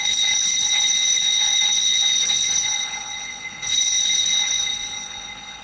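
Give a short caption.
Altar bell struck at the elevation of the consecrated host: a clear, single-pitched ring that carries on and fades slowly.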